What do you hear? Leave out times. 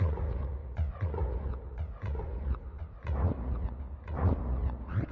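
Vinyl record scratching on a turntable: a sample pushed back and forth in quick strokes, each a short rising or falling pitch sweep, with low thuds beneath.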